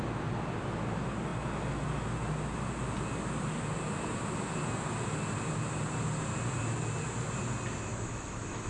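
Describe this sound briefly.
Steady hum and hiss of a Shonan Monorail suspended monorail train standing in the station, with a deep low hum and a thin high tone running throughout.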